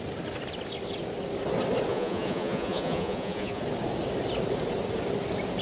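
Outdoor ambience: a steady low rumble with short, high chirps scattered through it.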